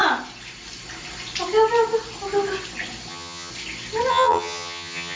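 Siamese-mix kitten meowing three times, each cry rising and falling, in distress at being bathed. Tap water runs steadily into the bathtub underneath, and all sound cuts off just before the end.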